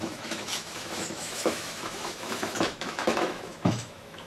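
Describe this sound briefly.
Cardboard motherboard box being opened and handled: irregular scraping, rustling and small clicks of cardboard, with a few sharper knocks.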